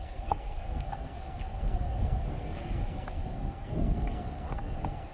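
Wind rumbling unevenly on the microphone aboard a small wooden canoe, with a few light knocks and clicks scattered through.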